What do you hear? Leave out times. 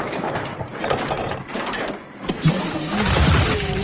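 Clicks and knocks of hands and tools working on a broken-down forklift.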